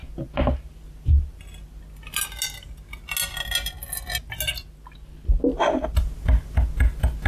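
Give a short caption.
Hand rubbing and scraping on the cardboard and leather of an old radio case, in several short clips that cut in and out.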